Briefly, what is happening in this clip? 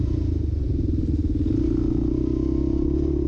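ATV engine running hard on a dirt trail.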